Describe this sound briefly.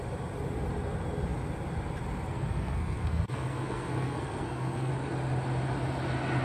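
Jet engines of landing Boeing 737 airliners: a steady whine and rumble that falls in pitch as the first jet passes.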